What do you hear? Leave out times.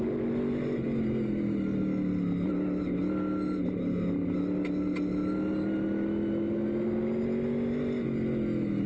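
Vintage modified race car's engine heard from inside the open cockpit, running hard at race speed.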